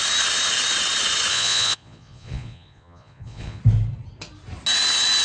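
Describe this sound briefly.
DeWalt 18V cordless combi drill spinning a steel wire cup brush against the rusty sleeve of a steel EZ curl bar, stripping off rust.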